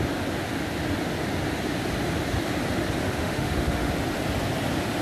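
Surf breaking on a sandy shore, a steady rushing noise, with wind buffeting the microphone in an irregular low rumble.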